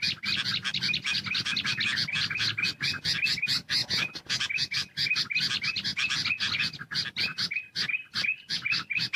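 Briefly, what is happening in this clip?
Sooty-headed bulbuls and ruby-throated bulbuls calling together in a dense, unbroken run of short repeated chattering chirps: a bulbul lure call used to draw wild birds in.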